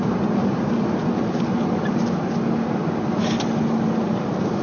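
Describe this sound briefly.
Steady road and engine noise inside a moving car's cabin, with a constant low hum and a few faint short clicks.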